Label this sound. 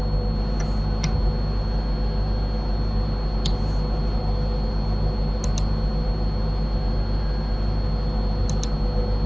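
computer mouse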